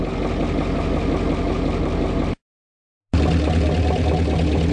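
1988 Chevrolet 1500 pickup's engine running steadily at idle through an open exhaust, its catalytic converter, which the owner believed plugged, cut out of the system. The sound breaks off into silence for under a second about two and a half seconds in, then resumes with a deeper low rumble.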